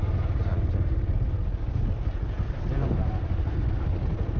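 Steady low rumble of wind buffeting the microphone, mixed with a vehicle's engine running, heard from a moving vehicle.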